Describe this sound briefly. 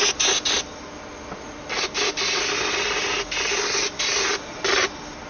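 Electrostatic powder coating gun spraying in many short trigger bursts of air hiss, each starting and stopping sharply, over a steady high whine.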